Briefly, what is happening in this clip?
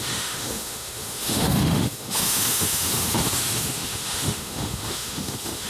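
Greased paratha sizzling on a hot nonstick frying pan while it is pressed and wiped down with a cloth: a steady soft hiss.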